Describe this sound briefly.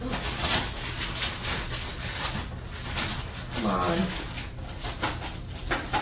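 Rummaging and handling noises: a scatter of light clicks, knocks and rustles as objects are moved about while searching for a small tray.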